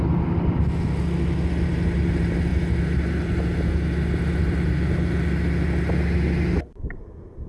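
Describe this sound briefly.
Steady low mechanical drone holding one constant pitch.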